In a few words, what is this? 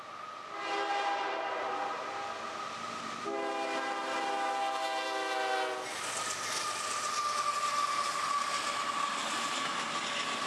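freight train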